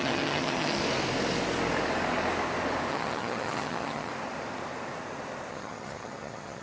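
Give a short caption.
Road traffic.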